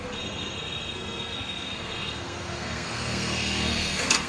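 Passing road traffic, with a vehicle's engine rumble swelling by about three to four seconds in. A faint high steady whine sounds for the first two seconds, and there is one short sharp knock near the end.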